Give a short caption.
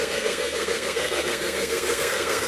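Spirit box sweeping through radio stations.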